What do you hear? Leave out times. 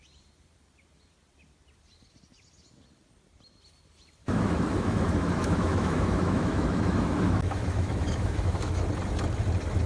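A few faint bird chirps over near quiet.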